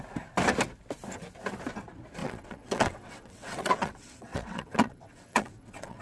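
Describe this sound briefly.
Plastic glove compartment being pushed and worked back into a car's dashboard.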